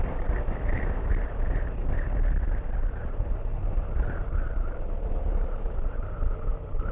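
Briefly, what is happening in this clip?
Motorcycle riding along the road: a steady engine and wind rumble on the microphone that stays even throughout.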